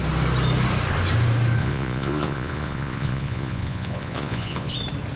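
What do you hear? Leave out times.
Motor-vehicle engine running steadily.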